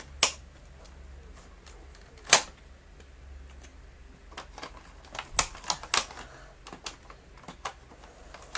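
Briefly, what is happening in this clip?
Sharp plastic clicks and knocks as a Dyson DC50's brushroll housing is pushed and clipped onto the ball body.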